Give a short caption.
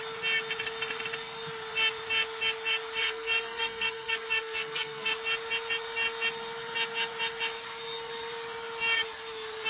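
Hand-held electric rotary engraving tool running with a steady high whine as its bit cuts lines into a stone slab.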